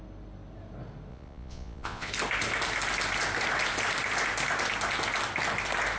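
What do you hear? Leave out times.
The final chord of a Young Chang grand piano fades away.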